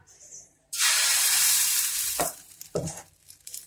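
Red rice dosa batter poured onto a hot iron dosa tawa, sizzling loudly all at once about a second in and then dying down, with shorter sizzles as the ladle spreads it.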